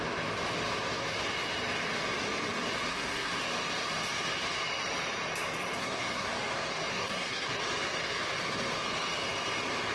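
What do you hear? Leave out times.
Jet airliner engines running steadily.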